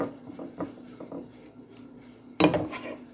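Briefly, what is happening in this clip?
Serving spoon scooping ground-meat sauce from a pan into a glass baking dish: a run of soft knocks and scrapes of the spoon against pan and dish.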